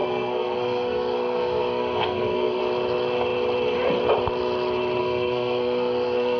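Steady hum of several held tones over hiss on a railroad dispatcher's telephone line, recorded on a cassette, with a couple of faint clicks about three and a half seconds in.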